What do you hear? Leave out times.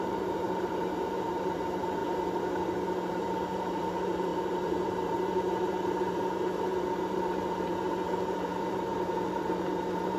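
Hot-air popcorn popper running: a steady whirring blower with a hum.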